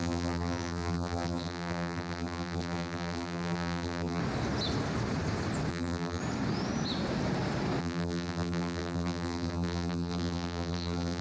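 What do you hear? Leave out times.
Steady outdoor background rumble of distant traffic.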